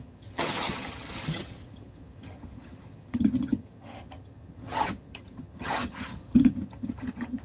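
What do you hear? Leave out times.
A cardboard trading-card hobby box being opened and its wrapped card packs handled, with irregular bursts of tearing and crinkling and small clicks.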